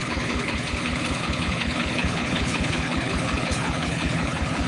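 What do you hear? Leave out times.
Single-cylinder diesel engine of a homemade farm vehicle idling, a steady, even beat of firing pulses.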